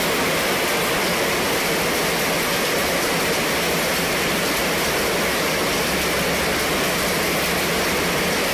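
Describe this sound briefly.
Heavy rain falling on a fabric canopy tent overhead: a loud, steady, dense patter with no break.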